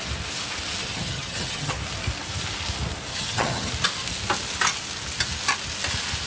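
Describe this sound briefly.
Oyster omelette frying in oil in a large wok, sizzling steadily, with a metal ladle and scraper clacking and scraping against the pan many times as it is stirred and turned.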